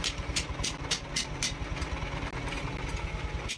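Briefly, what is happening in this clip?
Hammer blows on red-hot bearing steel being forged into a knife blade on an anvil.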